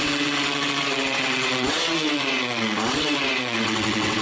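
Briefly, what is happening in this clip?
Yamaha 125Z two-stroke single-cylinder engine being blipped over and over, its pitch rising and falling back each time, with a few brief held high revs.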